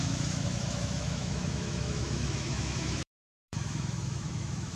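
Steady low rumble with an even hiss over it, outdoor background noise with no clear single source; it cuts out completely for about half a second a little after three seconds in, then carries on as before.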